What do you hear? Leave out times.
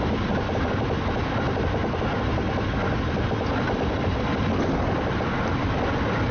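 A Tsukuba Express TX-2000 series electric multiple unit running steadily, heard from inside the leading car behind the driver's cab: an even rumble of wheels on rail and running noise, with a faint steady high tone above it.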